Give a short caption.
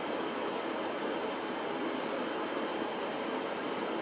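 Steady static noise: an even, unbroken hiss that does not change.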